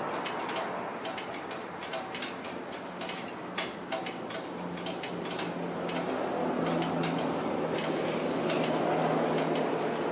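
Scattered, irregular light ticks and clicks over a faint steady hum.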